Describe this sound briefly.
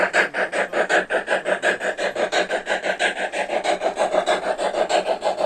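G-scale model steam locomotive chuffing.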